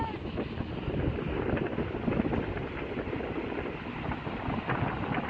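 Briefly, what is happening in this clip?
Wind buffeting the microphone aboard a passenger boat under way, over the steady noise of the boat moving through the water.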